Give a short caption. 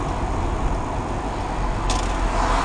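Mercedes-Benz car's engine and road noise heard from inside the cabin as it pulls away and speeds up in city traffic.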